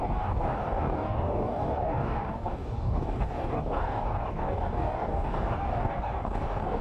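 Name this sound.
wind noise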